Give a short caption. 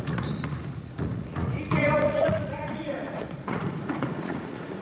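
Several basketballs bouncing on a hardwood gym floor: many irregular, overlapping dribbles echoing in the hall, with people talking at times.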